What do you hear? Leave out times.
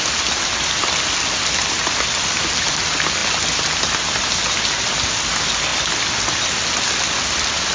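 Steady rain falling, with scattered single drops ticking now and then.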